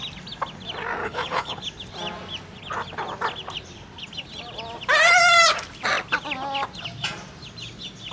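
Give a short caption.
Chickens clucking as they feed, mixed with many short, sharp clicks.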